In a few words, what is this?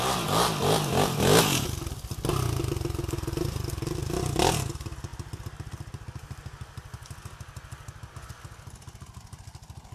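dirt bike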